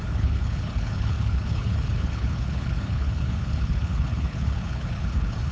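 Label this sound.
freight train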